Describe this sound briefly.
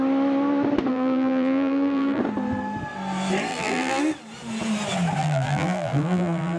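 Peugeot 306 Maxi rally cars' high-revving four-cylinder engines driven flat out, several cars in turn. The pitch climbs through the gears and drops sharply on lift-offs and downshifts for corners.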